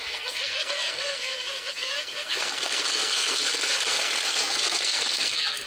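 Small tracked robot driving over concrete: its electric gear motors whine, wavering and gliding in pitch as the speed changes, over the rattle of the tracks. The sound is loudest in the middle, and near the end the whine dips and rises again.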